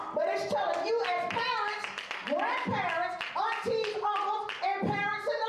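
Loud, excited voices in a church congregation with hand clapping, the clapping strongest about a half to one and a half seconds in.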